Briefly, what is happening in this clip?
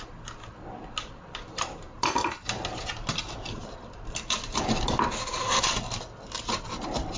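Hard plastic parts of a Dyson V10 handle clicking, scraping and rattling as a plastic piece is worked loose by hand.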